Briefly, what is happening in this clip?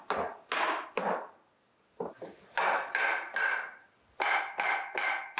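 Mallet knocking the joints of a wooden table frame home, about thirty sharp wooden knocks in quick runs of two to four with short pauses, each ringing briefly in the timber.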